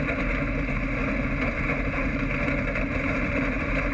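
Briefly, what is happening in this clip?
Race car engine running at speed, heard from inside the car's cockpit as a loud, steady drone with no breaks.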